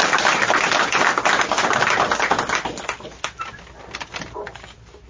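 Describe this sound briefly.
Audience applauding.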